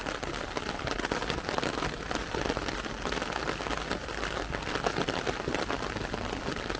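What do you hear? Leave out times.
Heavy rain falling steadily on wet pavement and parked cars: an even hiss of dense, fine drop patter.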